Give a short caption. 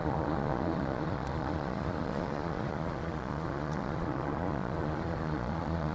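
Rail work truck and its hopper cars rolling along the track.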